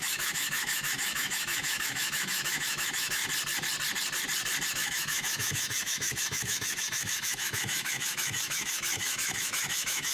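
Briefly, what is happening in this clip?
Sandpaper rubbed in rapid back-and-forth strokes along the steel blade of a Sugimoto Japanese chef's knife, sanding off the blade's patina.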